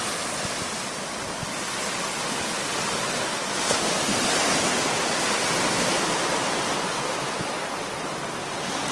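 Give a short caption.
Small ocean waves washing over a rocky shore, with seawater rushing and foaming through a channel between the rocks.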